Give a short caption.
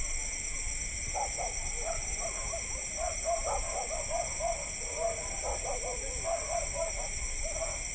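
Night insect chorus of crickets and cicadas: a steady, layered high-pitched drone.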